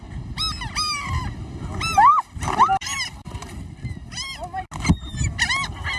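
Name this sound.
gull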